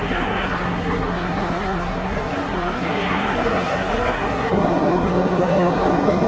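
Railway station ambience under a large train shed: a steady low hum and a wash of noise from the trains and platforms. About two-thirds of the way through it gets louder, with a thin high whine added.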